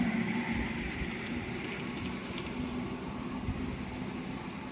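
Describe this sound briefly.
Miniature ride-on railway locomotive running along the track.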